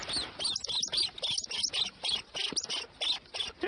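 A small animal squeaking: quick, high-pitched chirps, several a second, in short runs.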